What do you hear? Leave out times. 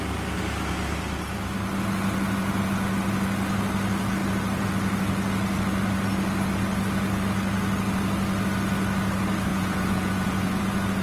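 Heavy farm machinery engines running steadily.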